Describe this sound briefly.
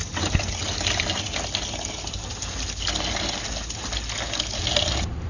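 Hands picking water spinach, snapping the stems and dropping leaves into a plastic colander: scattered sharp snaps and leaf rustling.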